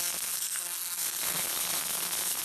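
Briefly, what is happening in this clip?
Pulsed restoration laser (EL.EN Blaster) ablating black crust from carved stone: a dense, rapid crackle of pulses snapping on the surface, over a steady low hum.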